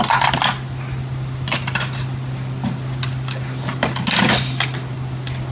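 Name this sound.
plastic toys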